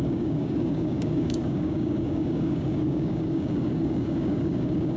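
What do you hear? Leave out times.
Boeing 757-200 jet engines heard from inside the passenger cabin during the climb after takeoff: a loud, steady, low rumble that holds even throughout.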